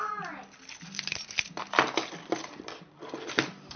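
A bunch of keys jangling, with a string of small sharp metal clicks as a pepper spray keychain is unclipped from the key ring.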